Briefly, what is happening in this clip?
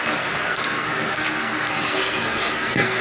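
Metal spoon and fork clinking and scraping against a plate of noodles and rice while eating: a few scattered sharp clinks.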